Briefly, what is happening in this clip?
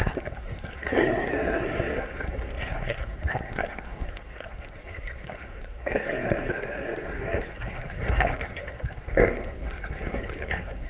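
Muffled underwater sound through a chest-mounted GoPro's housing while snorkelling.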